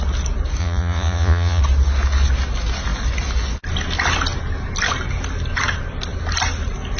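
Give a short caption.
Water sloshing and dripping in a basin as hands rub and wash a baby monkey's wet fur, over a steady low hum.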